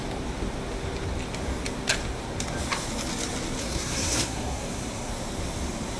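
Plastic lid of a tub of peanut butter being pried off, with two sharp clicks about one and a half and two and a half seconds in, then a short rustling scrape as it is handled and set down, over a steady low hum.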